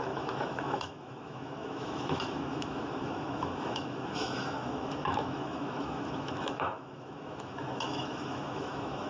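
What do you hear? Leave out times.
A spoon stirring thick dosa batter in a glass bowl, with about seven irregular sharp clinks of the spoon against the glass.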